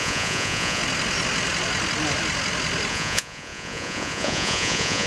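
Street noise with a vehicle engine idling steadily and faint voices in the background. A little over halfway through, a sharp click is followed by a brief drop in the sound.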